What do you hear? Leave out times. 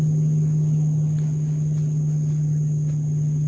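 A steady low hum holding one pitch, with a thin steady high-pitched buzz above it.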